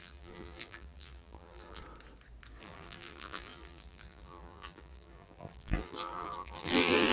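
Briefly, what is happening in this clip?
Close-miked mukbang eating sounds: wet chewing and lip-smacking clicks of a mouthful of spicy mixed noodles with sea squirt, and the sticky squelch of chopsticks tossing noodles in a glass bowl.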